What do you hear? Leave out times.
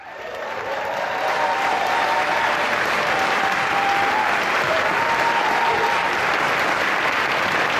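Live audience applauding and cheering, with scattered whoops over the clapping.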